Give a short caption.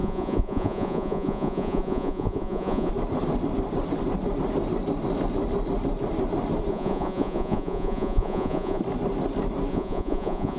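2-8-2 saddle tank steam locomotive under way, heard close beside its driving wheels: a steady, loud mechanical din of the running gear and wheels on the rail.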